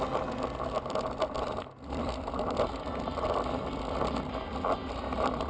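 Wind rushing over the microphone with road noise from a bicycle riding a mountain road, a steady rumble that drops out briefly about two seconds in.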